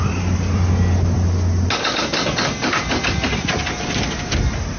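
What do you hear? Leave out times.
Hydraulics of a wing-body truck lowering its side wing.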